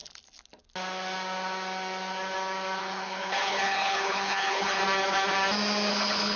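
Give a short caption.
Irregular scraping and clicking of hand work on parts.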